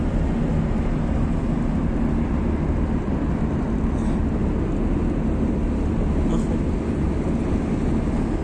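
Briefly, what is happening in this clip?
Steady road and engine noise heard from inside a car's cabin while driving through a road tunnel.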